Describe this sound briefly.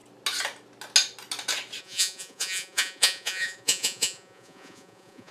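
Metal spoon scraping and clinking against a stainless steel food mill and saucepan, clearing the last of the apple pulp out of the mill.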